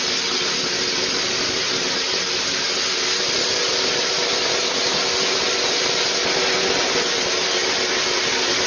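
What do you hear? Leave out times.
A large vertical band saw rips lengthwise through a log: a steady, loud sawing noise of the blade in the wood over the running machine, shifting slightly in tone several times.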